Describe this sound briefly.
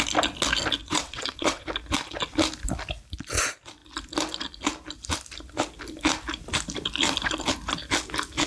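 Close-miked chewing and crunching of green onion kimchi and black bean noodles, dense irregular mouth clicks and crunches.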